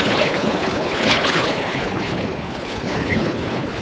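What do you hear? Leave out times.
Ocean surf washing onto a beach.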